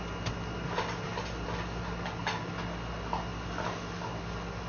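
A few scattered, irregular faint clicks and ticks over a steady low hum.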